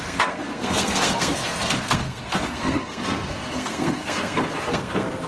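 A heavy engine running, with a jumble of knocks and clatters starting about half a second in.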